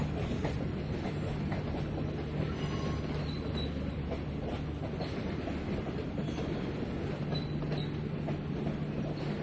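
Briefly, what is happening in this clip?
China Railway 25G passenger coaches rolling past over the rails, with a steady rumble and rhythmic clicking of wheels over rail joints.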